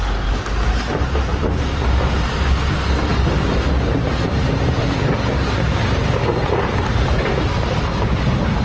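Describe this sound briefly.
A vehicle running with a loud, steady rumble.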